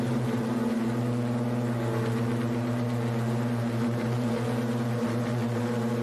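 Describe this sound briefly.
Pivotal BlackFly eVTOL's electric motors and propellers running in flight: a loud, steady hum made of several held tones, shifting slightly in pitch now and then.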